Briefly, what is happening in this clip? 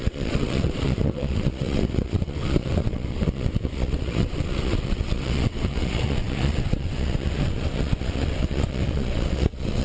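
Strong gusting wind buffeting the GoPro's microphone: a loud, continuous low rumble that swells and sags with the gusts.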